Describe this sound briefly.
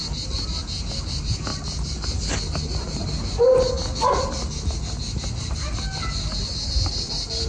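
A steady, high-pitched chorus of insects trilling on without a break.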